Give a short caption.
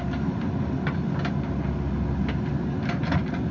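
JCB 3DX backhoe loader's diesel engine running steadily while the backhoe digs soil, with frequent short clanks and knocks from the working arm and bucket.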